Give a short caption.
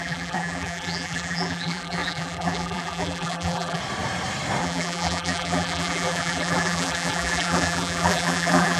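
Steam locomotive hauling a train of coaches, approaching and growing steadily louder, with a hiss of steam.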